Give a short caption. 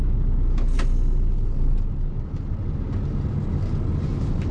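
A Tatra Phoenix truck's diesel engine is heard from inside the cab: it starts with a few clicks and settles to a low idle.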